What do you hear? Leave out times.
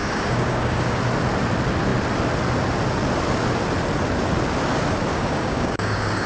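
Loud, steady rush of wind and propeller noise on the onboard camera of an FMS Cessna 182 electric RC model plane in flight.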